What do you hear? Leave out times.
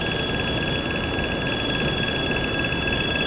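Level-crossing warning bell ringing steadily over the continuous rumble of a passing freight train's wagons on the rails.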